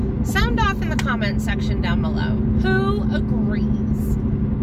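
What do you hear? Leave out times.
Steady road and engine noise inside a moving car's cabin: a low drone.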